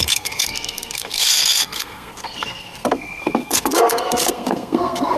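Metal clicks and rattles of a chainsaw file guide being put back together, the round file shoved into its steel frame, with a short scraping rush about one and a half seconds in.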